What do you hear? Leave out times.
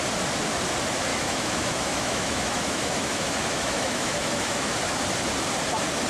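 Waterfall in full monsoon flood.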